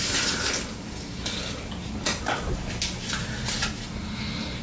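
A man drinking grass jelly drink from a can: a few faint clicks and small sips in a quiet room, mostly in the middle of the stretch.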